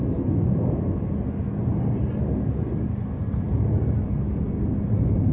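Crane truck's engine running steadily under load as the crane hoists a rooftop AC unit: a low, even rumble with a faint hum.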